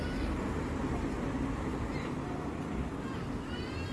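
A few short, high-pitched arching calls, once near the start and again near the end, over a steady low rumble of street noise.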